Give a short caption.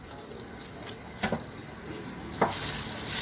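A kitchen knife scraping and cutting into a peeled pineapple, mixed with the crinkle of thin plastic gloves.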